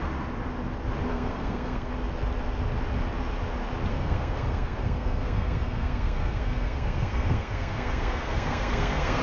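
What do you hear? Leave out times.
Road traffic passing: about five vehicles go by one after another, each a whoosh that falls in pitch as it passes. Underneath runs a steady low rumble of wind buffeting a chest-mounted action-camera microphone while riding.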